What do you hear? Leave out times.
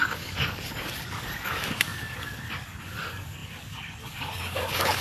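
Dogs making short, high play sounds while they chase each other, in a run of quick yelps.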